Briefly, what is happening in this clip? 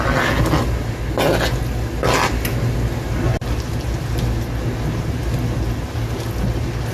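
Raw chicken pieces scraped off a plastic cutting board into a pan of thick tomato sauce.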